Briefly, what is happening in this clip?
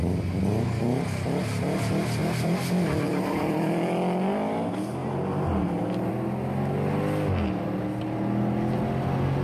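Cars accelerating hard in a street race, engines revving up through the gears: the pitch climbs, dips at each shift and climbs again.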